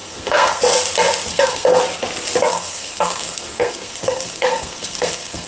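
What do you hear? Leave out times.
Sliced onions sizzling in oil in a non-stick pan, frying down with a little sugar to caramelize.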